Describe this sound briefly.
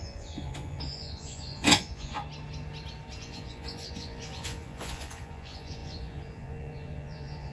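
Scattered sharp clicks and taps from hands fitting the badge onto the vinyl-wrapped bonnet cowl, over a steady low hum, with birds chirping faintly in the background.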